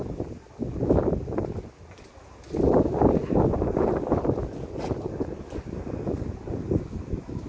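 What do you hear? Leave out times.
Wind buffeting the phone's microphone in uneven gusts.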